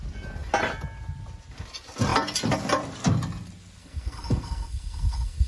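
Pieces of scrap metal knocking and clanking as they are handled, with a cluster of sharp knocks between about one and a half and three seconds in, over a steady low rumble.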